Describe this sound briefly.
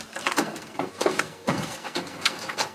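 Washing machine on a hand truck rattling and knocking as it is wheeled and tilted over rough ground: irregular clatter.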